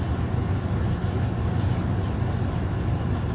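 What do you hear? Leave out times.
Felt-tip marker writing on paper: faint short strokes as letters are drawn, over a steady low hum.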